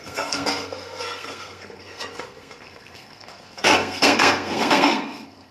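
Metal kitchenware being handled: scattered light clinks and clattering, then one sharp, loud metallic clank about three and a half seconds in, followed by a few more knocks and rattling.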